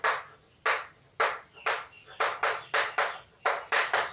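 Chalk writing on a blackboard: a quick run of sharp taps and short scratches as letters are written, about three strokes a second.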